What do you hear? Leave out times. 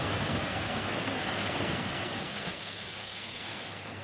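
Heavy diesel plant running while railway ballast stones slide and rattle out of a tipping wagon and are pushed about by bucket and blade.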